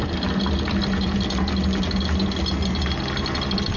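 Electric anchor windlass running steadily with a constant motor hum, paying the anchor chain out over the bow roller.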